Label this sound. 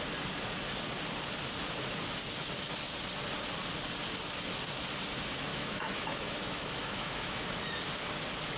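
factory ambience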